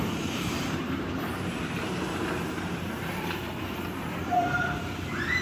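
Steady low rumbling background din, with a few short, higher pitched tones near the end.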